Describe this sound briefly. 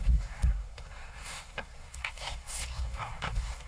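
Rustling, soft knocks and clicks from people shifting and handling gear inside a wooden deer stand, with faint whispering.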